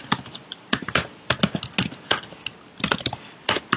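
Typing on a computer keyboard: an uneven run of key clicks, about five a second, with a short pause a little before three seconds in.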